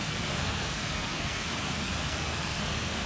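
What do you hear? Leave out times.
Water cascading down a wall fountain: a steady, unbroken rushing.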